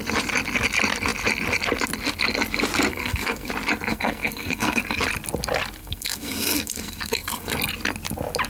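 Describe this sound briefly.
Close-miked chewing of a mouthful of stir-fried ramen noodles with beef and bok choy.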